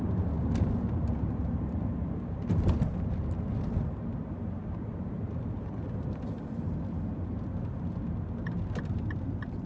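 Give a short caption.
Engine and road noise inside a Mini hatchback's cabin while driving.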